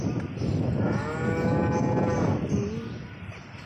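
Cattle mooing: one long, steady moo starting about a second in, followed by a brief second note.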